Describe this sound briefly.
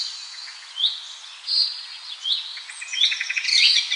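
Songbirds singing: a continuous run of high chirps and rapid trills.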